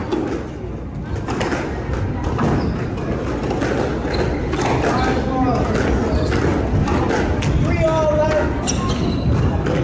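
Squash rally: a few sharp knocks of the squash ball coming off rackets and the court walls, spaced irregularly, with voices in the background.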